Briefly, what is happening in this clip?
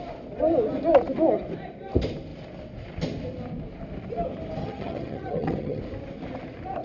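Indistinct, muffled voices with footsteps and scattered knocks and thumps of players moving through a building.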